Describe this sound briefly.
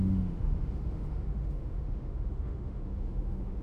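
Chrysler CM Valiant's newly replaced engine heard from inside the cabin on the road, running with its pitch stepping down and up as the throttle is eased and applied.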